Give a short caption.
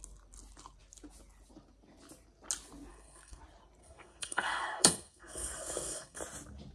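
Close-miked chewing of a mouthful of Korean ramen noodles, with soft wet mouth sounds and a few sharp clicks along the way.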